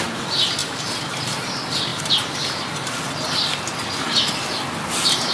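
A small bird chirping repeatedly, short high chirps coming every half second or so, over a steady background hiss. There are a few faint light clicks, likely the steel spokes being handled in the wheel's hub and rim.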